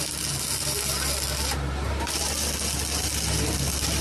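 Stick (arc) welding on steel plate: the electrode's arc crackles steadily over a low hum. The crackle drops out for about half a second around one and a half seconds in, then resumes.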